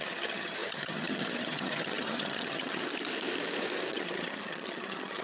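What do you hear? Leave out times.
Model train running on the layout's track: a steady electric-motor whine over wheel rumble.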